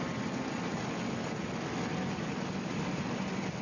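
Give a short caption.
Car engine running at low, fairly steady revs, heard from inside the cabin over loud road and wind noise.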